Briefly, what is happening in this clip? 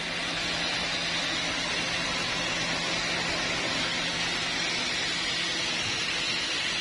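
Sawmill band saw running and cutting lengthwise through an old teak log, a steady hissing whine.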